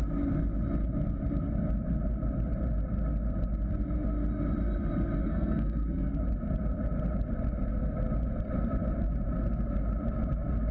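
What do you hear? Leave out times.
Steady rush of wind and tyre rumble picked up by a GoPro camera on a mountain bike rolling fast downhill on asphalt, with a steady whistling hum over the low noise.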